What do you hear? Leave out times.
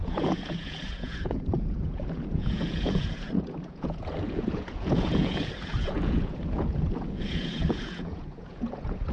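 Wind buffeting the microphone and water slapping against a jet ski's hull at sea, with scattered small knocks.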